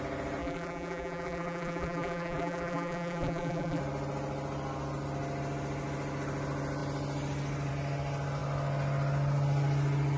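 Resupply boat's engine running steadily, heard from on board, growing a little louder near the end.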